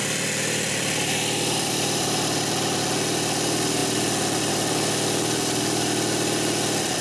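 ASP 5cc four-stroke glow engine of an RC model plane running steadily with its propeller spinning close by, then stopping abruptly right at the end.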